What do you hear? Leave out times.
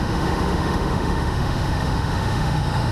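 Buell M2 Cyclone's air-cooled V-twin running under way, with road and wind noise.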